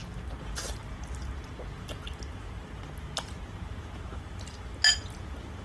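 Soft wet eating sounds of ramen noodles being slurped and chewed, a few small scattered clicks. About four and a half seconds in, one sharp ringing clink as the metal fork strikes the ceramic bowl, with a smaller click a moment later.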